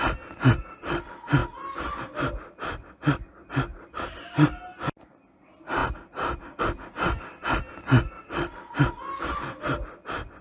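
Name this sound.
panting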